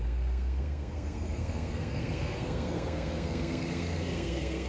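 Vehicle running on the road, heard from inside: a steady low engine drone and road rumble, loud, with some traffic noise from outside.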